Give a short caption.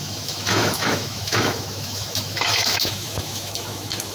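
Scattered light clicks and rustles as a metal slotted spoon scoops fried macaroni from the frying pan and drops the pieces onto a paper napkin.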